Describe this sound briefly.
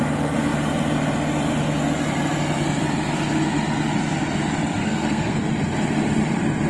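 Diesel engine of a tracked rice combine harvester running steadily while the machine crawls along.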